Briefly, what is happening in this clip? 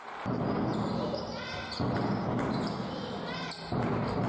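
Live basketball game sound in an echoing sports hall: the ball bouncing on the hardwood court, sneakers squeaking, and players and spectators calling out indistinctly.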